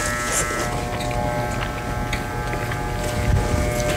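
Electric hair clippers buzzing faintly and steadily during a haircut, with one soft thump about three and a half seconds in.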